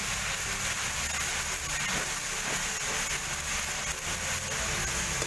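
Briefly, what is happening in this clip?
Wild oyster mushrooms and pork sizzling in a hot wok while a metal spatula stirs and scrapes them: a steady frying hiss with frequent small scraping clicks.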